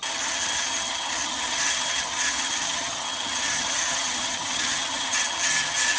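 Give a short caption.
Jeweler's handheld rotary tool running and working the edge of a small metal piece, a steady whir with a constant whine. Two short bursts come first.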